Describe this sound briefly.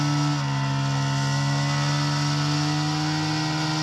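Portable fire pump's engine running hard at steady high revs, pushing water through the hose lines to the nozzles.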